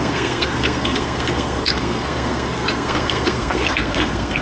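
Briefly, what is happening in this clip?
Close-up eating sounds: a spoon tapping and scraping on a ceramic plate, scattered clicks, with soft chewing of a stir-fried rice dish.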